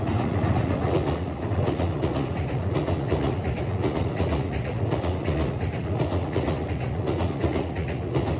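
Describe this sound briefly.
Hankyu 1000 series eight-car electric train crossing a steel girder railway bridge at speed, with a low rumble and a rapid, repeated clatter of wheels over rail joints.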